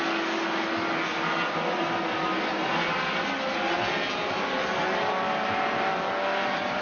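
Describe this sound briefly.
A pack of four-cylinder dash-series stock cars racing on a paved oval, engines held at high revs.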